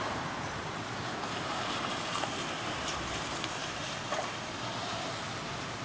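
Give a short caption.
Steady rushing wind noise on the microphone.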